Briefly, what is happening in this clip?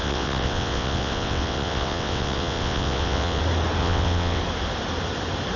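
Water rushing over a river weir, a steady white-water noise.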